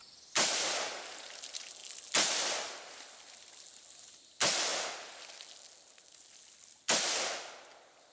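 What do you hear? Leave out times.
Colt LE6940 AR-15 carbine firing .223 rounds semi-automatically: ten single shots at an uneven pace, each trailed by a ringing echo.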